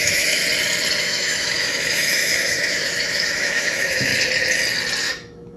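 Aerosol can of Barbasol shaving cream spraying foam into a jar of water, a steady hiss that cuts off suddenly about five seconds in when the nozzle is released.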